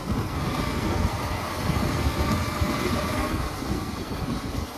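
Motorcycle engine running steadily at low speed, with a choppy low rumble.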